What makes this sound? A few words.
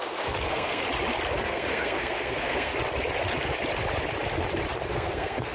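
stream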